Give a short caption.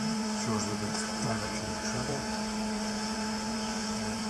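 A steady hum on one constant low note, with fainter higher tones held above it.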